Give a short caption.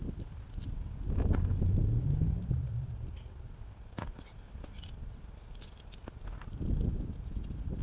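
Metal solar-panel mounting brackets and small hardware being handled and fitted together: scattered light metallic clicks and clinks. Now and then wind rumbles on the microphone.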